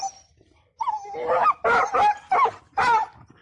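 A beagle vocalizing excitedly in high, wavering cries between whining and yelping: one short cry, then about six in quick succession. The excited cries of a dog greeting its owner.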